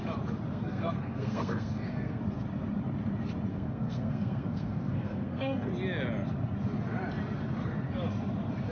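Steady low rumble of workshop background noise, with indistinct voices from people standing around and a few light metallic clinks as tools and parts are handled.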